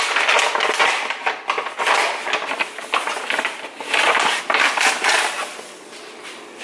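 Plastic pouch of granulated monkfruit sweetener crinkling and rustling as it is handled and tipped to pour, in a string of irregular crackly bursts that die down near the end.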